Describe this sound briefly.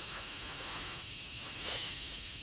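A steady, high-pitched chorus of insects chirping.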